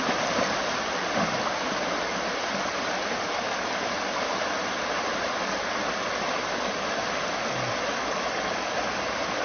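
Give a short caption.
Shallow river rushing over rocks: a steady wash of moving water.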